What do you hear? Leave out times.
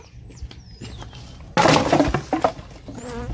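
Chicken calling loudly in several harsh bursts as it is caught from under a coop.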